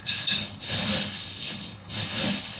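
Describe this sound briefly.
Crisp puffed rice (muri) rustling and crackling as a hand stirs and turns it in a glass bowl.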